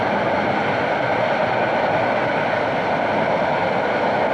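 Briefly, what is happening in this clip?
Colas Class 70 diesel locomotive hauling a freight train at a distance, its GE PowerHaul V16 engine running steadily.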